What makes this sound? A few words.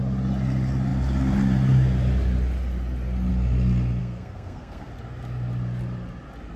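vehicle engine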